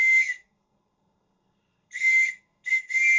Sound effects > Objects / House appliances
WHSTMech-Blue Snowball Microphone, CU Whistle, Metropolitian, Blow Nicholas Judy TDC
A metropolitian whistle blowing.